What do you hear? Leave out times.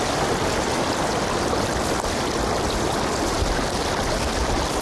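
Steady outdoor rushing noise.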